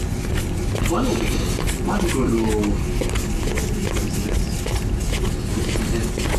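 Trading cards from a freshly opened pack of 2018 Score football being thumbed off one at a time from one stack onto another: a faint, irregular string of soft ticks and slides. A faint voice murmurs from about a half to two and a half seconds in.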